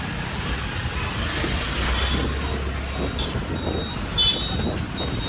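Dense, slow road traffic with car and motorbike engines running close by. A low engine rumble swells for about a second in the middle, and a short high-pitched beep sounds about four and a half seconds in.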